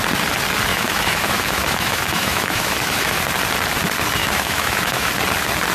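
Steady rain falling, an even hiss with scattered sharp ticks of individual drops landing close by.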